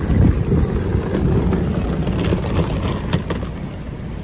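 Wheeled suitcases rolling over rough pavement, a steady low rumble with a few faint clicks.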